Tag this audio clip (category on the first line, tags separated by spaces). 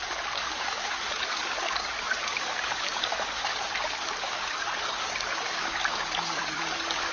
Sound effects > Natural elements and explosions
natural river flowing